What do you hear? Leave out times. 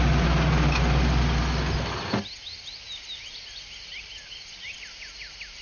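Outdoor ambience with a short, high chirping trill that recurs every so often.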